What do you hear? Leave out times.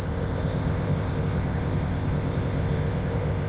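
Diesel engine of a Peterbilt 379 semi truck running steadily under way, hauling a loaded flatbed, with a low, even engine drone.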